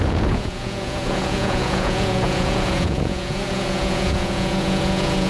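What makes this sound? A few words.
drone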